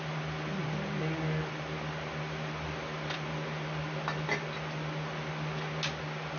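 Steady low hum of a fan or motor running in the workshop. A few light clicks and taps from about three seconds in as the plastic top cover is set onto a Husqvarna 365 chainsaw.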